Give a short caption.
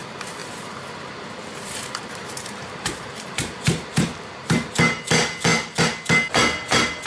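Grilled dried squid being pounded on a cutting board to soften it.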